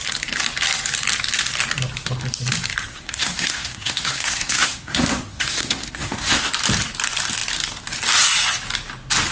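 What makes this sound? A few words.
plastic wrap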